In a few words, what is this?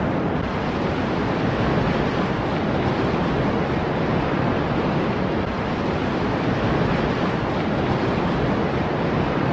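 river rapids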